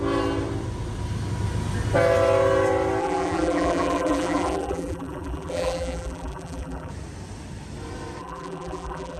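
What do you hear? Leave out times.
Air horn of CSX ET44AH locomotive 3301, leading a freight train, sounding a series of blasts as the train approaches and passes: three long blasts with several short ones between. Under the horn, the low rumble of the locomotives and the train on the rails grows louder as it comes near.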